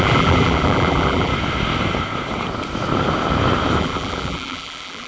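Wind rushing and buffeting over the microphone of a skier going downhill, with the hiss of skis running through snow; it dies down near the end as the skier slows.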